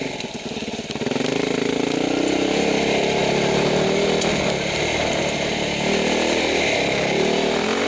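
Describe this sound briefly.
Off-road rally motorcycle engine heard on board while riding a gravel single track. The engine note rises and eases off again and again as the throttle is worked.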